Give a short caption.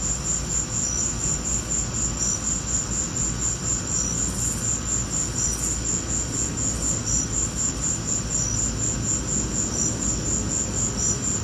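Crickets chirping at night: a continuous high trill.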